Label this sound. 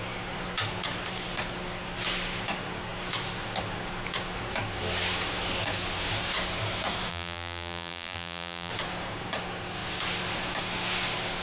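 ratchet wrench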